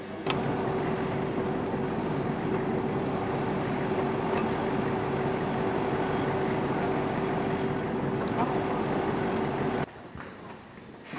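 Humvee's diesel V8 engine running steadily at idle, a constant hum with a steady whine through it; it starts abruptly under half a second in and cuts off sharply about nine and a half seconds in.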